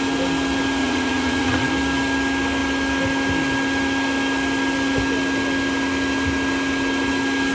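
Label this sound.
motor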